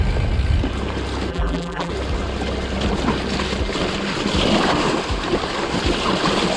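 Mountain bike being ridden along a trail: a steady rush of tyre and wind noise with scattered clicks and rattles from the bike, swelling louder for a moment about four and a half seconds in.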